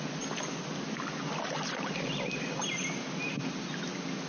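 Small water and handling sounds around a fishing kayak on a lake: light splashes and scattered small clicks and knocks against the hull, with one sharp knock a little past halfway. A few faint, short, high chirps come through behind them.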